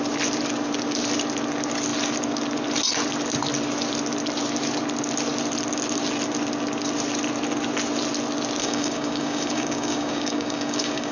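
Chicken and mixed vegetables sizzling and crackling in a wok as they are stirred with a wooden spoon, over a steady low hum. One louder knock comes about three seconds in.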